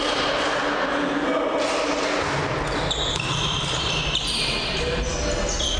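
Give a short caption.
Indoor volleyball rally: sharp smacks of the ball being played, amid players and spectators shouting.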